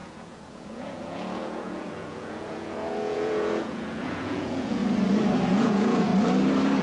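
Off-road race truck engines revving up and down through the throttle as the trucks race round the dirt track. The sound grows louder from about a second in.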